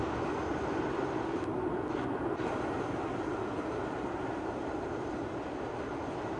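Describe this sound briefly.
Gresley A4 Pacific steam locomotive Mallard and its coaches passing at speed.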